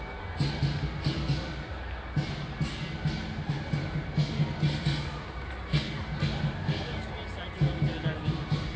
Yi 1st Rd., 基隆市仁愛區 - Traditional and modern variety shows
Festivals, Walking on the road, Traditional and modern variety shows, Keelung Mid.Summer Ghost Festival
Keelung City, Taiwan, 16 August, 20:30